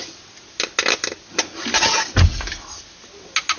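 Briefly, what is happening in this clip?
Handling noise of camping gear: scattered light clicks and knocks.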